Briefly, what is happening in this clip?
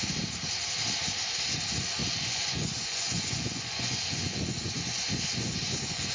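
Oxy-fuel torch with a brazing tip burning steadily against a steel steam-pipe joint, heating it for brazing: a constant hiss of the flame over a low, fluttering rumble.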